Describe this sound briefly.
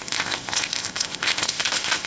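Plastic poly mailer crinkling and tearing as it is cut with scissors and pulled open by hand.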